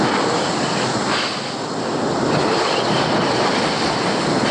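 Sea surf washing and surging against the rocks, swelling and easing, with wind buffeting the microphone.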